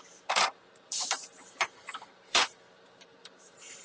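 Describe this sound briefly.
Paper and a sliding paper trimmer being handled: a run of sharp clicks and taps as the cardstock is set against the trimmer's rail, with a few short swishes of the trimmer blade slicing through the paper.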